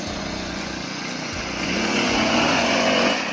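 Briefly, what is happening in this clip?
Off-road go-kart buggy's engine running as it drives through a shallow flooded stream, water splashing from the tyres.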